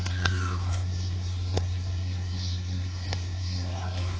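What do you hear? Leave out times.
Kittens meowing.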